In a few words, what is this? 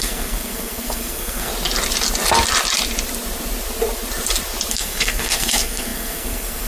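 knife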